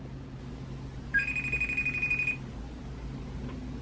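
FaceTime call tone from a phone: a short lower note stepping up to a held, warbling higher tone lasting about a second, over a faint steady low hum.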